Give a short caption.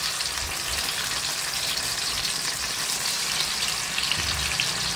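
Eggplant pieces frying in a pan on a gas stove.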